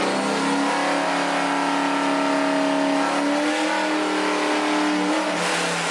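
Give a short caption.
LS V8 in a BMW E46 drift car running on a chassis dyno.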